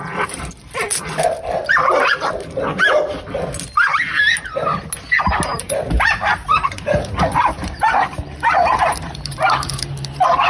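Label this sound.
dog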